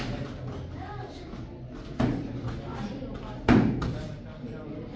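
Full-contact karate sparring: four sharp slaps of kicks and strikes landing on the body and gi, the loudest about three and a half seconds in, over background voices in the dojo.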